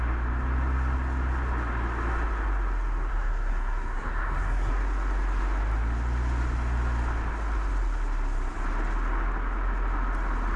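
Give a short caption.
Car driving on wet city streets: a steady low road rumble with a hiss of tyres and surrounding traffic.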